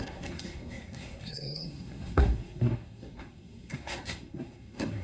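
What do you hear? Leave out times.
A door being opened and shut.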